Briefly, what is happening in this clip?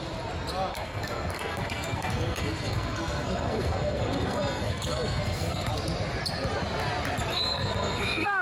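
Basketball game on a hardwood gym floor: the ball bouncing amid general voices and chatter in a large hall.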